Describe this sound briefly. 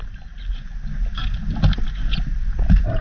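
Underwater noise around a freediver's camera.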